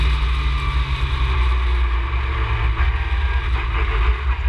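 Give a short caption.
Ginetta G20 race car engine at speed, its pitch repeatedly rising and dropping back through gear changes over heavy low rumble.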